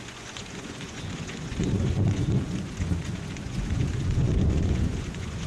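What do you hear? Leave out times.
Heavy rain pouring steadily onto foliage as an even hiss.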